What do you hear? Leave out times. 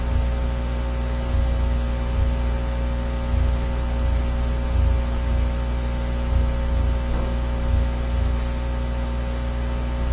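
Steady electrical mains hum and hiss from the recording microphone.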